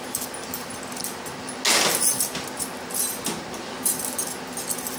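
Light clinking and jingling of a woman's bangles as she moves her hands, with scattered small clicks and one louder rustling knock about two seconds in, over a faint steady hum.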